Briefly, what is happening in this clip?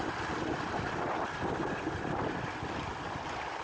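Wind rumbling on the microphone over the steady wash of small waves breaking on a sandy beach.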